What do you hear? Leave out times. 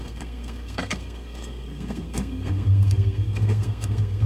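Long cooking chopsticks tapping and clicking as crisp deep-fried karaage pieces are picked up and stacked onto a plate: scattered light taps and scrapes.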